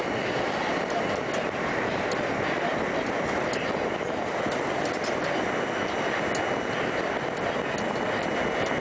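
New York City Subway R-32 train running at speed through a tunnel, heard from inside the car: a loud, steady noise of wheels on the rails.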